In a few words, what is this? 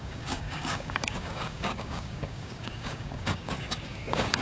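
leaves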